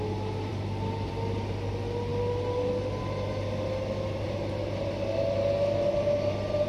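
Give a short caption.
Queensland Rail electric multiple unit accelerating, heard from inside the carriage: the traction whine rises steadily in pitch, several tones climbing together over a steady low electrical hum.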